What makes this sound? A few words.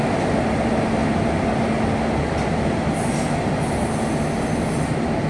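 train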